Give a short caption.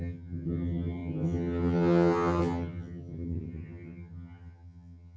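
Street traffic.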